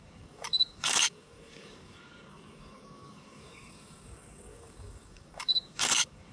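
A camera taking two pictures about five seconds apart: each time a short high focus beep, then a sharp shutter click.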